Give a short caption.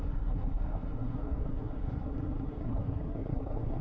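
Honda CBR125R's single-cylinder four-stroke engine, heard on board while riding: it climbs in pitch and drops back several times.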